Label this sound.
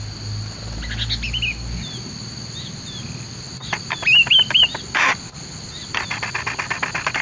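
bulbul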